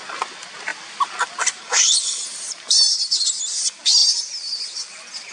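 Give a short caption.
Infant macaque screaming.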